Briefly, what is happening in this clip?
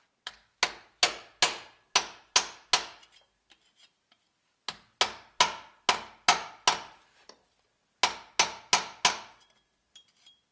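Hammer striking a putty knife wedged between a Jeep Dana 44 differential cover and the axle housing, driving it in to break the cover's gasket seal.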